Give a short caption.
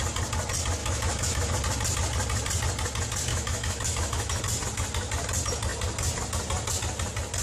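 Vintage John Deere two-cylinder tractor engine running at a slow, steady pace, its exhaust giving a quick even popping beat.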